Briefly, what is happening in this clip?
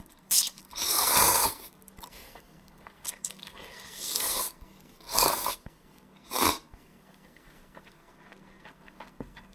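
Close-miked eating of buckwheat noodles.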